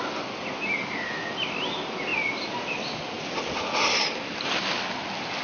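Garden songbird singing: several short whistled phrases gliding up and down in pitch, over a steady hiss of breeze outdoors. A brief louder burst of noise comes about three and a half seconds in.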